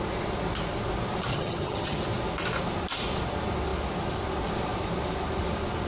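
Steady hum of the restaurant's ventilation and air conditioning, with several sharp clicks of metal tongs and chopsticks against the tabletop grill and steel side-dish bowls in the first half.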